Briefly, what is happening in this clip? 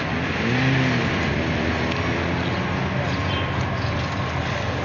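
Diesel engines of heavy earthmoving machinery, a backhoe loader and a tracked excavator clearing rubble, running and revving. The engine pitch rises and falls.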